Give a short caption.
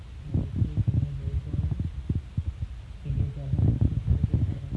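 A woman talking in short spells, low and muffled, over low thumping and rubbing close to the microphone.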